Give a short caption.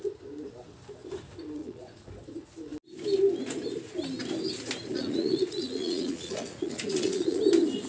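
Domestic pigeons cooing.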